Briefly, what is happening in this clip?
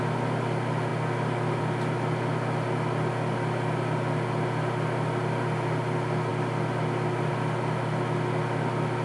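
Rival microwave oven running: a steady low hum with fainter, steady higher tones over it, unchanging throughout.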